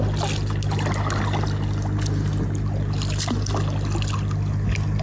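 Kayak paddling: small splashes, drips and water ticks from the paddle blades over a steady low hum of a distant tour boat's engine.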